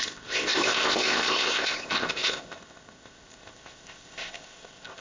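Automatic cord rewind of a vintage Electrolux canister vacuum reeling in its power cord, a loud clattering rattle lasting about two seconds, with a few single clicks before and after.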